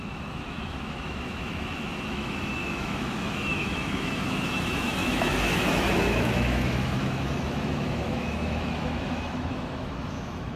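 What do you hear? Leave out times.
A road vehicle passes.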